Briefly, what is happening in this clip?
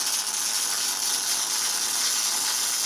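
Electric arc welding: the arc crackling and sizzling in a steady, dense hiss as the weld is run.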